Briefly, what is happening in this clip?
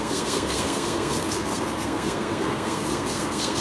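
Hands rubbing sunscreen into the skin of the forearms: repeated short strokes of skin rubbing on skin, over a steady background hum.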